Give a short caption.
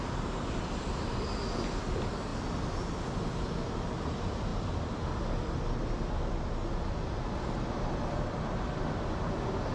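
Steady road traffic noise from cars passing on the station's access road, a continuous low rumble with no breaks.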